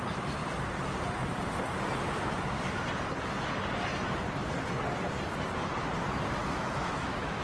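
Container freight train rolling across a steel girder bridge, a steady running noise of the wagons mixed with street traffic.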